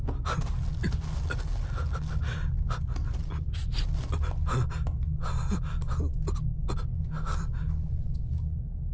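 A man gasping and panting in ragged, irregular breaths, over a steady low rumble. The breaths thin out near the end.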